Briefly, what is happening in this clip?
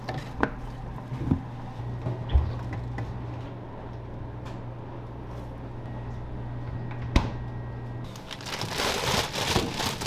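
Tap water running hard into a stainless steel sink over green onions being rinsed by hand.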